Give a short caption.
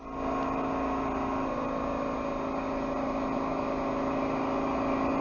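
A steady electrical hum made of several fixed tones over a hiss.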